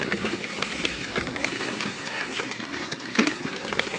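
Mountain bike rolling fast over a rocky trail: tyres crunching over rock and dirt, with frequent rattling knocks from the bike and a sharper knock about three and a half seconds in.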